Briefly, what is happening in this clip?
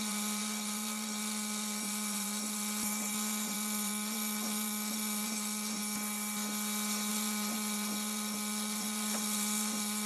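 Sandblasting cabinet in use.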